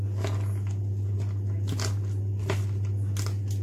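Metal spoon scraping and tapping shredded chicken out of a plastic tub into a glass baking dish: scattered clicks and scrapes, the sharpest about two and a half seconds in, over a steady low hum.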